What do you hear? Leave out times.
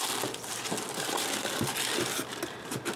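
Tissue paper and crinkle-paper shred rustling and crinkling as hands stuff them into a cardboard box, with a few light taps of hands on the box.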